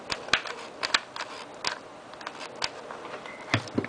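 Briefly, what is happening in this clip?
Irregular light clicks and taps of hands handling craft materials on a work surface.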